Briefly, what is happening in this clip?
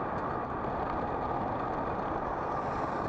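Vehicle travelling at a steady speed: a loud, constant drone of running and road noise that does not change.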